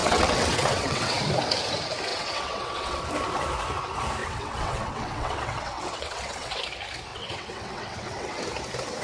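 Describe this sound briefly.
Model railway train running along the track: a steady rumble of the locomotive's motor and the wheels on the rails.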